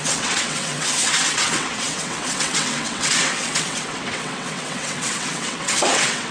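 Dried maize kernels being rubbed off the cobs by hand, rattling and pattering into a plastic tub in irregular bursts, with one louder burst near the end.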